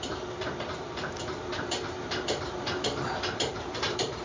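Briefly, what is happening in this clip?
Red scissor-type motorcycle lift being raised under a loaded bike.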